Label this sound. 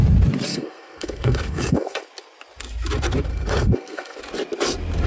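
adhesive tape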